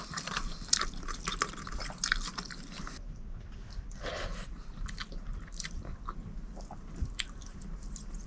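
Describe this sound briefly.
Someone eating: chewing and crunching.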